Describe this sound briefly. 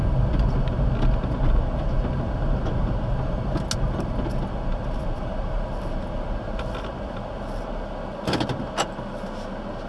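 Steady engine and road rumble heard from inside a slowly moving car.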